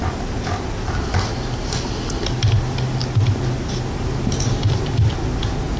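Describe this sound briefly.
Irregular clicks and ticks of a computer mouse and keyboard being worked, including mouse-wheel scrolling and key presses, over a steady low hum.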